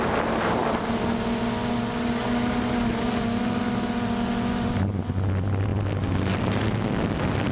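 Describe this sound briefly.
Quadcopter's electric motors and propellers whirring steadily, heard from its own camera, with a hum that shifts pitch a couple of times as the motor speed changes. Wind rushes over the microphone.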